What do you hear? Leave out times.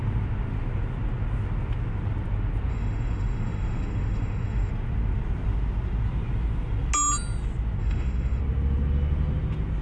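Steady road and engine noise heard inside a moving car's cabin on a highway: a low rumble with a faint engine hum that drifts slightly up and down in pitch.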